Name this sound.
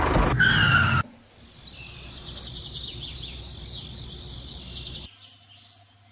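toy tractor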